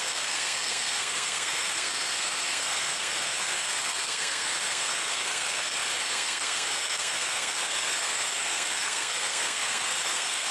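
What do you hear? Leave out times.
Tropical forest insects.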